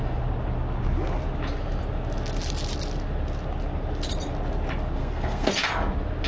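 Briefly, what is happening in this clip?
Heavy tow truck's diesel engine running steadily, with a few sharp metal clanks.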